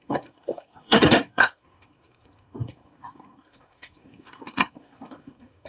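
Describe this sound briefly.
Sharp knocks and clunks from handling a plywood chair seat and steel leg frame on a wooden workbench.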